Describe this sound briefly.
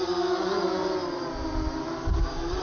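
3DR X8 coaxial octocopter's eight electric motors and propellers spinning up for take-off.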